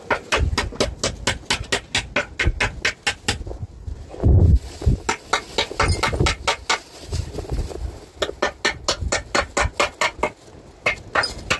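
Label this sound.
hammer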